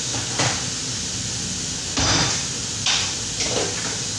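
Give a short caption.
Scattered knocks and clicks of someone moving about a kitchen, with cupboard doors or drawers shutting.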